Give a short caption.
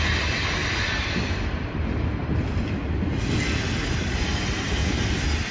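CSX freight train's cars rolling slowly through a curve, the steel wheel flanges rubbing against the rail and squealing over a steady low rumble.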